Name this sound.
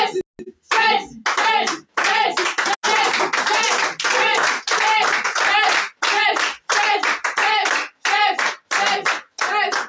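hand clapping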